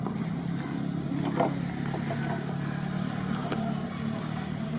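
A motor engine running steadily as a low drone, with a brief high call about one and a half seconds in.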